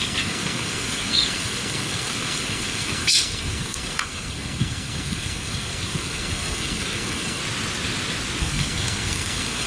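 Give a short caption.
A steady rain-like hiss with a few brief, sharp sounds scattered through it.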